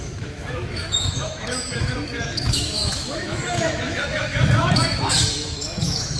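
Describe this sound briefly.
Basketball bouncing on a hardwood gym floor during play, with shouting voices of players and spectators echoing in the hall.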